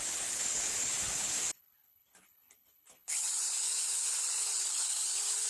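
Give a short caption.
Corded electric hand drill boring rivet holes through wooden knife-handle scales. The motor's whine rises and falls several times as the speed changes.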